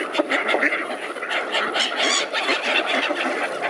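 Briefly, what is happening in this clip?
A mixed flock of mallards and gulls calling all at once, a dense, continuous clamour of quacks, honking calls and cries.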